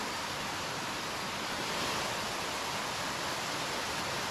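Water pouring over and down the face of a low concrete spillway dam right beside the microphone: a steady, loud rush.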